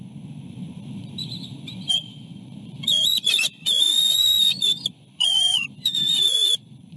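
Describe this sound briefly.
Adult bald eagles calling at the nest.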